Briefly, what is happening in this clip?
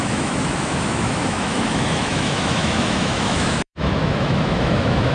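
Steady rush of whitewater rapids and falls on a river.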